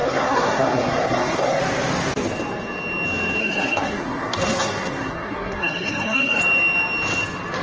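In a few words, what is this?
faregate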